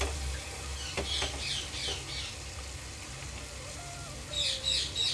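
A wooden spatula stirs bitter gourd and onion frying in a kadhai, with a few knocks near the start. A bird chirps in quick runs, loudest near the end.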